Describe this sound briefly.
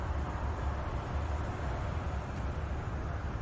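The in-cab sound of an International semi truck's MaxxForce 13 diesel cruising at highway speed: a steady low engine drone with road rumble, unchanging throughout.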